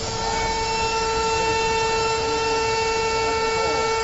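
Modified trim router running steadily as it carves into a wooden sign: a faint, steady high whine.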